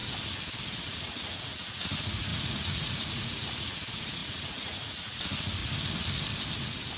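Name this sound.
hiss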